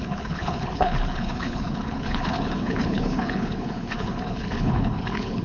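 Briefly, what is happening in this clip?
Beach cruiser bicycle rolling along: steady tyre and wind noise.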